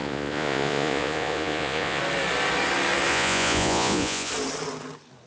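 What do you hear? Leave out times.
Drag race cars launching and accelerating hard down the strip, loud engines climbing in pitch.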